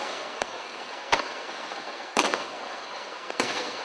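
Aerial fireworks shells bursting: four loud bangs roughly a second apart, with smaller pops between and a steady crackling noise throughout.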